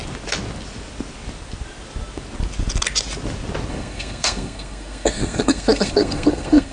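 Tarot cards being dealt one at a time from the deck onto a cloth-covered table: a few sharp card snaps and soft slaps as each card is pulled and laid down.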